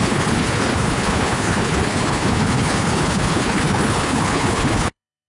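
Fast mountain river rushing over rocks, a steady, even wash of water noise that cuts off abruptly about four and a half seconds in, leaving silence.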